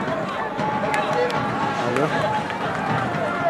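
Voices talking and calling out over the live sound of a football match, with a few sharp clicks.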